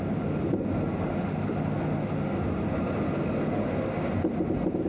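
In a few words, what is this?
train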